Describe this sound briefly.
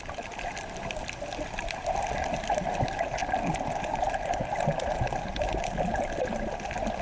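Muffled water sloshing and gurgling around an underwater camera as it is swum slowly along below the surface, rising and falling in waves.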